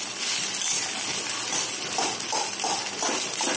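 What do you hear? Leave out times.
Metal spatula stirring and scraping bread cubes and egg around a stainless steel kadai, with irregular scrapes and taps against the pan over a steady sizzle of frying in oil.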